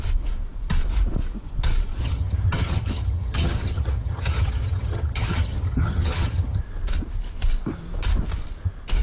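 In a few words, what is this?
rake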